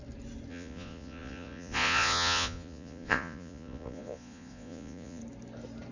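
Aerosol avocado oil cooking spray hissing in one short burst of under a second, about one and a half seconds in, as it greases a glass baking dish. A sharp knock follows about a second later.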